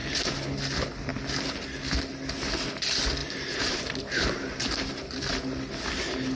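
Footsteps at a steady walking pace crunching and rustling through dry fallen leaves on a forest trail.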